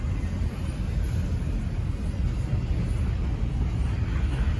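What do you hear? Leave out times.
Canadian Pacific intermodal freight train of double-stacked container cars rolling past, a steady rumble of wheels on the rails.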